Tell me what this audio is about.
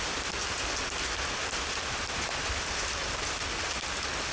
Sound effects > Natural elements and explosions
RAIN steady rain with dripping water on coy mat
Steady rain falling onto a metal roof with water dripping from overflowing gutters onto a coy mat